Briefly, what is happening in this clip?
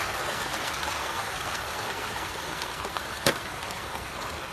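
Muddy water rushing steadily out of an unclogged ditch culvert and churning into the ditch below.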